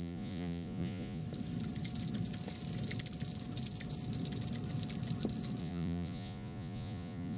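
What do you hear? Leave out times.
Crickets trilling continuously in a high, steady chorus at night.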